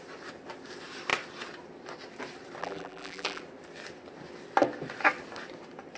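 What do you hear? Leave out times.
Paper rustling and light taps as the pages of a picture book are turned and handled.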